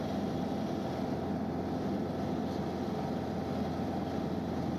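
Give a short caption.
Piper light aircraft's piston engine and propeller droning steadily, heard from inside the cabin in flight.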